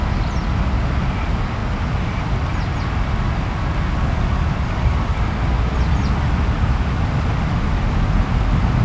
Soundscapes > Urban
Recorded at the riverbank of Kamogawa River in Kyoto, someone is playing pianica under a bridge. You can hear distant morning traffic and occasional birdsongs. Recorded by Teenage Engineering TP-7.
city, traffic